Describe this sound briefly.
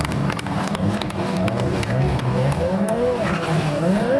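Drift cars' engines revving hard, pitch sweeping up and down over and over, under a rough hiss of spinning tyres during smoky donuts.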